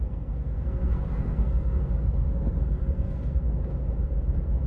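Car driving, heard from inside the cabin: a steady low rumble of engine and tyre noise with a faint steady hum.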